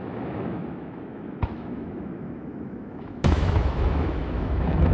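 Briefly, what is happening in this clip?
Daytime fireworks exploding.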